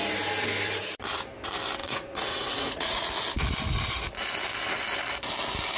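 Abrasive cut-off saw grinding through steel flat bar with a steady noise and low motor hum, cutting off about a second in. Then an electric welding arc crackles and sputters in short runs with brief gaps while joining steel pieces.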